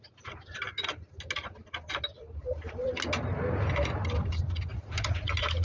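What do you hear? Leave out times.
Hand ratchet wrench clicking in repeated short strokes as bolts are tightened on the engine, with light metal clinks of tools.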